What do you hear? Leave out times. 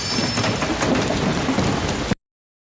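Rain falling with thunder.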